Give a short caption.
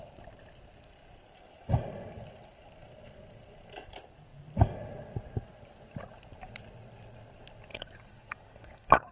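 Underwater sound picked up by a diving camera.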